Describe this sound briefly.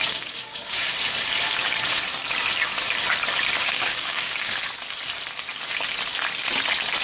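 Sliced white onion frying in hot oil and butter in a stainless steel skillet: a steady, crackling sizzle.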